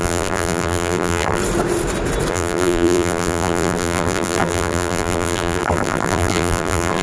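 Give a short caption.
A hand kneading raw minced meat mixed with finely minced onion and spices in a glass bowl: faint squelching.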